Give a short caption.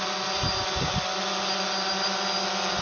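DJI Phantom 2 quadcopter hovering, its four motors and propellers giving a steady buzzing hum made of several pitched tones.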